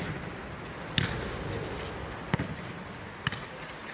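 A jokgu ball being kicked and bouncing on the court during a rally: four sharp thuds about a second apart, the last one fainter.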